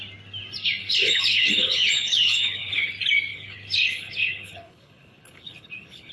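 Small birds chirping: a run of short, quick chirps that stops near the end.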